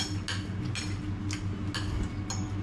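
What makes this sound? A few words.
cutlery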